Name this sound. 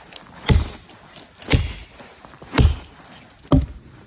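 axe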